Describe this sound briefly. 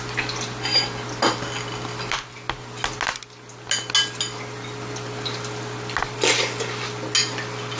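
Aquarium pump humming steadily, with many light, sharp clicks and taps scattered irregularly over it.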